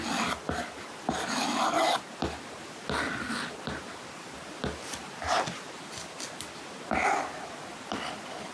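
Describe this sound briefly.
Apple Pencil nib tapping and scratching on an iPad Pro screen fitted with a paper-like matte screen protector.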